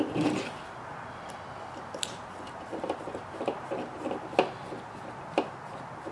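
Scattered light clicks and taps from handling a small plastic RC axle housing and a hex driver, with a soft rustle near the start.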